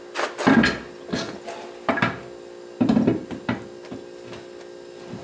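A series of short knocks and bumps as a large spare tire is lifted and set onto a Smittybilt XRC steel tailgate tire carrier, the loudest about half a second in, over a faint steady hum.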